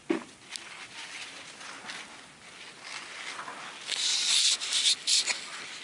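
Rustling of vine leaves and footsteps through a vegetable patch, loudest in a cluster of brushing noises in the second half, with a couple of sharp clicks near the start and end.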